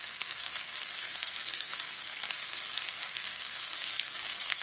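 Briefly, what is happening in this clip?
Scallops searing in hot oil in a frying pan on high heat: a faint, steady sizzle.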